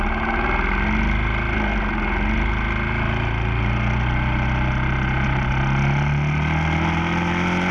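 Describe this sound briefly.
Motorcycle engine on the move.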